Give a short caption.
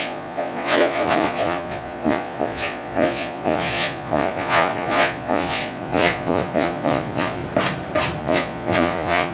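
Batter of rice flour, wheat flour, spices and liquid margarine being stirred in a bowl.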